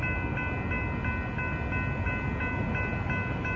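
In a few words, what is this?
crossing bell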